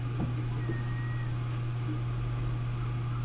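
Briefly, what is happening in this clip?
UGREEN DXP4800 Plus NAS idling with its four 10TB enterprise-class hard drives spun up: a steady low hum from the fan and drives, with scattered faint irregular clicks of drive activity.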